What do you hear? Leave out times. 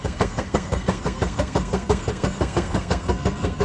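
Steam engine running.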